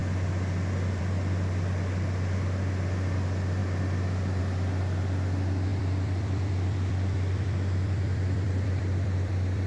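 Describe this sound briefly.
Heavy flow of water gushing out of a coal face and cascading over rock: a steady, unbroken rush with a constant low rumble under it.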